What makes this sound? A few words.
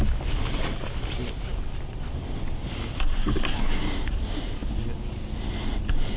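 blank gun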